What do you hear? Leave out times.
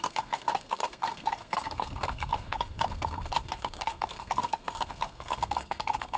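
Horses' hooves clip-clopping on a paved road: many overlapping steps from a carriage pair and ridden horses.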